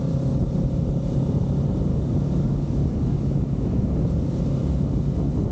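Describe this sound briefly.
Kawasaki Z650 parallel-twin motorcycle engine running while riding, its pitch slowly rising and falling with speed, under steady wind noise on the microphone.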